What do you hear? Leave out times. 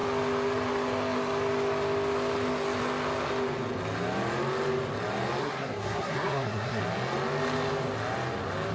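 Stock pulling tractor's engine working under full load, dragging a weight-transfer sled.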